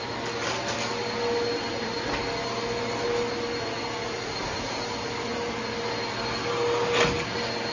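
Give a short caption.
Two upright bagless vacuum cleaners running together on carpet: a steady motor drone with two whining tones.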